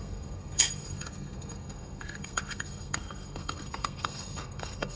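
Metal spoon scraping thick yogurt out of a cup and clinking against a ceramic bowl: one sharp clink about a second in, the loudest, then a run of light taps and scrapes.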